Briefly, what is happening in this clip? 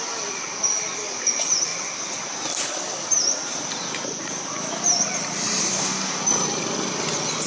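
Outdoor insect ambience.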